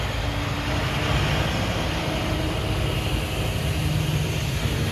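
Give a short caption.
Mack front loader garbage truck's engine idling with a steady low rumble.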